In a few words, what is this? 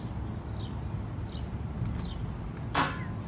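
bird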